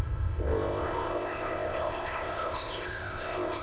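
Air horn of a Norfolk Southern AC44C6M diesel locomotive blowing one long chord blast for the grade crossing, starting about half a second in and cutting off just before the end. Under it runs the low rumble of the approaching freight train.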